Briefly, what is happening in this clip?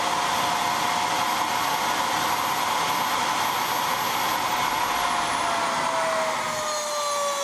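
Homemade turboshaft engine running at full power.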